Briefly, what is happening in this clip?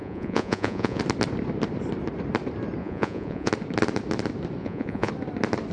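Fireworks display: a steady run of sharp pops and bangs, often several in quick succession, over a constant low background noise.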